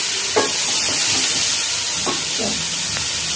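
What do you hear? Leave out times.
Potatoes and capsicum frying in masala in a steel pot, with a steady sizzle while a wooden spoon scrapes and knocks against the pot.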